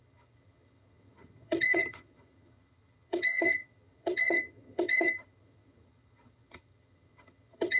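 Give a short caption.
Turejo foot spa massager's control panel beeping as its buttons are pressed to change the settings shown on the display: nine short, identical beeps at irregular intervals, over a faint steady low hum.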